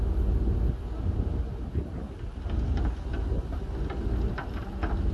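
Heavy diesel machinery running steadily with a low rumble. A series of short, sharp metallic clanks comes in about halfway through.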